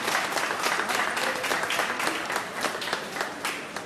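Crowd applauding with dense, irregular clapping that thins out and gets quieter toward the end.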